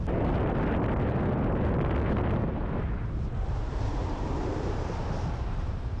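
Airflow in paragliding flight buffeting the pilot-mounted camera's microphone: a loud, steady rush with a heavy deep rumble, easing slightly about three seconds in.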